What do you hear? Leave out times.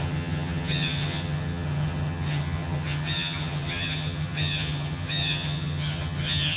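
Baby monkey crying.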